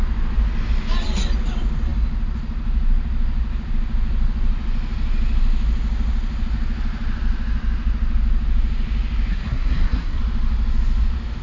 cologne, innere kanalstrasse, stadtauswärts - fahrt über zoobrücke
innere kanalstrasse stadtauswärts - nach köln nord - anfahrt und fahrt über zoobrücke- nachmittags - parallel stadtauswärts fahrende fahrzeuge - streckenaufnahme teil 05
soundmap nrw: social ambiences/ listen to the people - in & outdoor nearfield recordings
27 August 2008